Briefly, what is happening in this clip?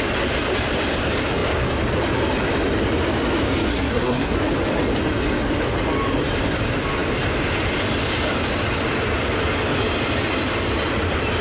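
Double-stack intermodal freight train's container cars rolling past: a steady rumble and clatter of steel wheels on the rails that does not let up.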